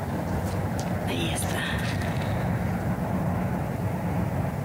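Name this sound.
bird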